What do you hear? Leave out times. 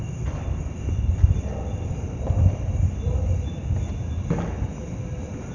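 Footsteps and handling knocks from a handheld camera carried through a room, with a few sharp clicks, over a faint steady high-pitched hum.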